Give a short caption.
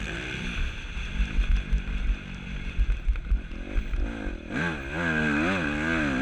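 Yamaha YZ250F's single-cylinder four-stroke engine revving up and down again and again as the motocross bike is ridden hard.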